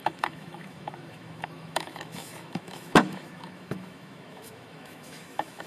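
A stick stirring liquid in a plastic jug, knocking against the jug's sides in irregular sharp clicks, the loudest about three seconds in, as isopropyl alcohol is mixed into a glass-cleaner solution.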